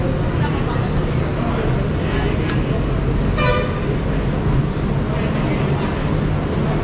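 Steady low rumble of idling engines and road traffic, with one short vehicle horn toot about three and a half seconds in.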